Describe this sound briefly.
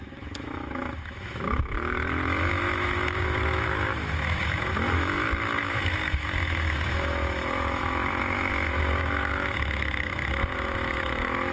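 Racing quad's engine running hard around the track, its note rising and falling again and again with the throttle and gear changes.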